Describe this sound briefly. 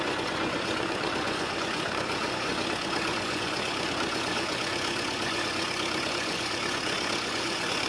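Backhoe loader's engine idling steadily.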